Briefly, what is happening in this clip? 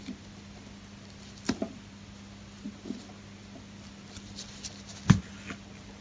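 Soft scratches and rustles of a needle and silk ribbon being drawn through burlap stretched in a plastic embroidery hoop, over a faint low hum.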